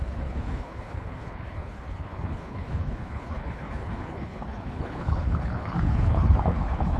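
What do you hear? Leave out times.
Road traffic: a steady hum of passing cars.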